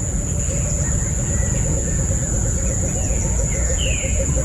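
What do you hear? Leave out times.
Outdoor evening ambience.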